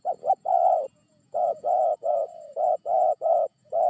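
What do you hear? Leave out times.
Spotted dove cooing.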